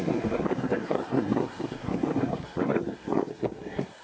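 Wind buffeting the microphone: a loud, gusty low rumble that rises and falls unevenly.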